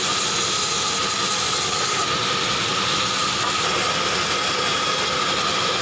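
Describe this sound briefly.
Small band sawmill running steadily while it cuts short pieces of wood: a constant mechanical drone with a steady high whine, and a few light clicks as the wood is worked through.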